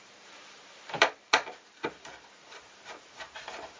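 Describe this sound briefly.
Plastic housing of a Vorwerk VR100 robot vacuum being handled and turned over on a table.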